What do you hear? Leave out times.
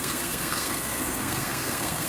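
A commercial gas stove burner running with a steady hiss under a pan of boiling noodle liquid.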